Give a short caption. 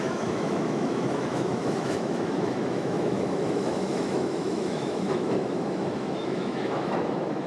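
R62A subway train pulling out of the station, a loud, steady rumble of wheels on rail with a few clacks over the rail joints.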